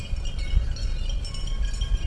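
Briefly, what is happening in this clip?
Light, tinkling chime-like tones, many short high notes overlapping, over a steady low rumble.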